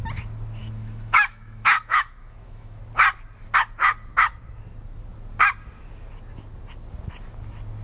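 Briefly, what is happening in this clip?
Small spitz-type dog barking over and over in short, sharp, high barks, irregularly spaced and sometimes two or three in quick succession.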